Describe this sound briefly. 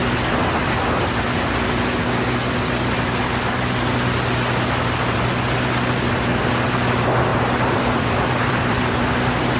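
Cessna 172 single-engine piston airplane in flight on a low approach: the engine and propeller drone steadily, with a constant rush of airflow over it.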